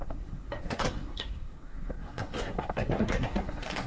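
A door handle being worked and the door rattled: a string of sharp clicks and knocks at an uneven pace.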